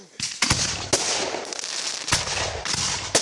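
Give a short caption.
Aerial fireworks going off: shells launching and bursting overhead. After a quieter first moment comes a string of sharp bangs, five or so, over a dense, continuous crackle.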